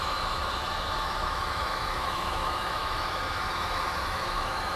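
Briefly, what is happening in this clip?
Heat gun running, a steady rush of blowing air that carries on without a break.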